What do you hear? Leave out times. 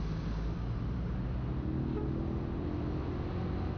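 An AKT NKD 125 motorcycle's single-cylinder four-stroke engine running under way in city traffic, with a steady rush of wind and road noise.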